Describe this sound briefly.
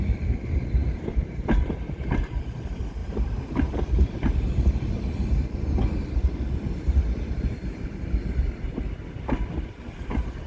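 Passenger coaches of an arriving train rolling slowly past, with a steady rumble and wheels clicking over rail joints at irregular, well-spaced intervals.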